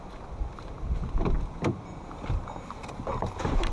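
Irregular knocks, clicks and rustles of a hand-held camera being carried along a ute and into its cab, with wind rumbling on the microphone.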